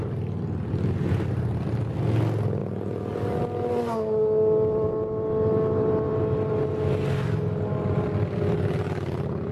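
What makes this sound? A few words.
motorcycle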